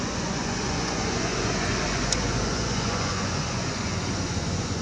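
Steady low rumble of road traffic, with one sharp click a little over two seconds in.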